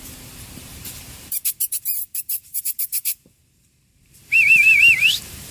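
A quick run of about a dozen sharp clicks, then a person whistling a warbling call that glides upward at the end, about four and a half seconds in, calling the puppies.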